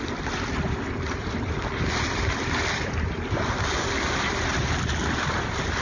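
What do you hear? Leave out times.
Wind buffeting the microphone over water rushing and splashing along the hull of a yacht under motor, with the engine's steady low drone underneath.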